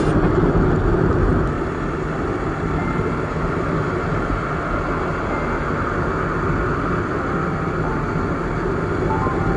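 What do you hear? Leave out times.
Steady rumble of riding a Honda 70cc motorcycle, its small single-cylinder four-stroke engine and the wind on the microphone running together.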